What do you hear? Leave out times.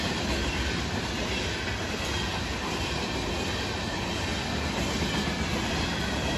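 Freight cars of a long mixed freight train rolling past close by: a steady rumble and rattle of steel wheels and trucks on the rails.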